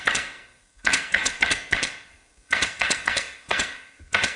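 A pneumatic staple gun fires staples through canvas into a wooden frame in quick runs of several sharp shots, about four a second, as the fabric is fastened to the flat.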